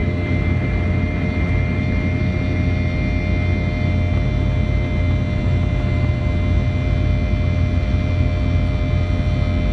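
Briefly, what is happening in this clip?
Boeing 717's rear-mounted Rolls-Royce BR715 turbofan at takeoff power, heard inside the cabin right beside the engine: a loud, steady jet roar with a heavy low rumble and several high whining tones through the takeoff roll and climb-out.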